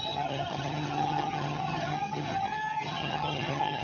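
A dense crowd of voices calling and shouting over one another, no single voice standing out.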